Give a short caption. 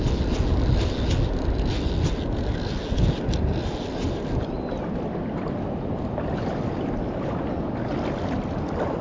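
Wind buffeting the microphone.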